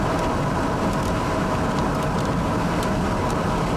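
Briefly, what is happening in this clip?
Steady road and engine noise inside a moving car's cabin, with a faint steady whine.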